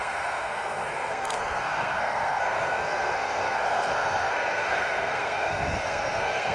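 Douglas DC-8 taxiing on the ground: its turbofan engines run steadily at low power, a continuous rush of engine noise with a faint steady whine.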